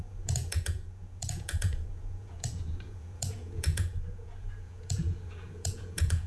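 Computer mouse clicks and key presses as small shape pieces are selected and deleted one at a time: a steady run of sharp clicks, several in quick pairs, over a low steady hum.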